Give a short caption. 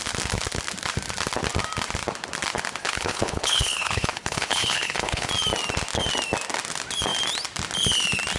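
Ground fireworks and firecrackers going off in a dense, continuous run of rapid crackling and popping.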